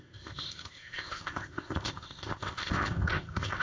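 Paper rustling and crackling as a printed user's manual is handled and opened out, a dense run of small irregular crackles that grows louder about three seconds in.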